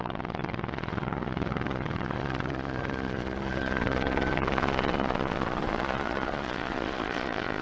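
Helicopter in flight: a rapid, even rotor chop over a steady engine drone. It swells a little toward the middle and eases slightly near the end.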